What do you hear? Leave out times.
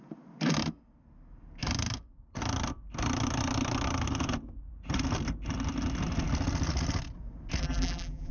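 Power tool driving a bolt in the gearbox mount bracket through a socket on a long extension, run in repeated bursts.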